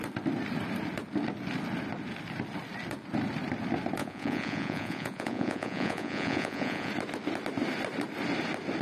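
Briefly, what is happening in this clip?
Fireworks display.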